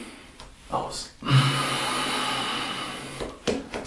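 A man breathing heavily after holding his breath in a yoga breathing exercise: a sharp breath drawn in about a second in, then a long, steady breath out that fades near the end.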